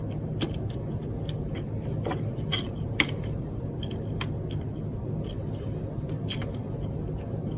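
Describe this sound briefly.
Scattered small clicks and rattles of hands handling an electric scooter's brake lever and its spiral-wrapped brake cable, over a steady low background hum.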